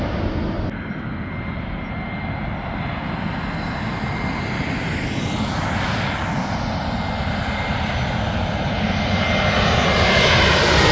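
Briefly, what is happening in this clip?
Jet airliner on final approach passing low overhead.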